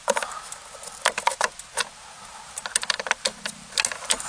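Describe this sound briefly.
Irregular sharp clicks and knocks of an air rifle and its scope being handled and adjusted.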